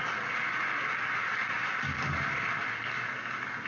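Studio audience laughing and cheering as a crowd, heard through a television speaker.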